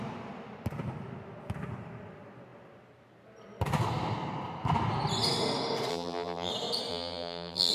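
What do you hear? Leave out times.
Volleyballs being struck and bouncing in a gym.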